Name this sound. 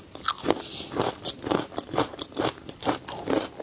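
chewing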